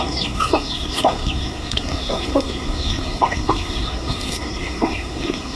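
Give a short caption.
Chickens.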